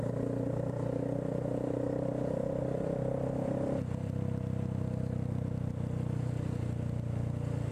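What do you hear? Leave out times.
Motorcycle engine running at low speed in slow traffic, its note steady apart from a few changes in pitch as the throttle opens and closes.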